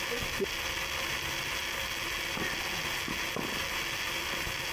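Tennis ball struck by rackets during a doubles rally: two short, sharp knocks about three seconds apart over a faint steady hiss.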